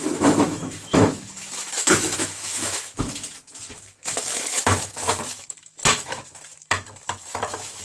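Clear plastic bag of ready-chopped onions crinkling and rustling as it is handled, in irregular bursts, with one sharp knock about six seconds in.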